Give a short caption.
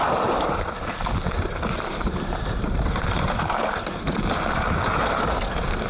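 Mountain bike descending a rough dirt trail at speed: a continuous rush of tyre noise over dirt and stones, wind on the microphone, and frequent sharp rattles and knocks from the bike over bumps.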